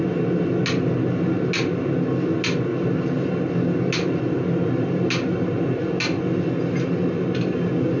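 Hammer blows on a blacksmith's chisel splitting a red-hot steel bar: six sharp strikes about a second apart, with two fainter taps near the end, over a steady low hum.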